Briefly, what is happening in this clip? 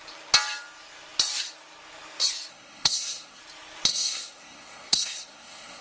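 Metal spatula scraping and knocking against a wok while stir-frying shrimp and vegetables in sauce.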